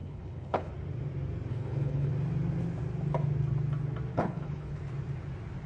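Kitchen knife cutting sausage and knocking on a wooden cutting board three times, over a steady low hum.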